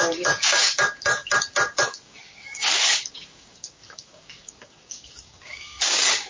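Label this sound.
hammer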